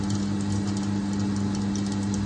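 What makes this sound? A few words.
mustard seeds frying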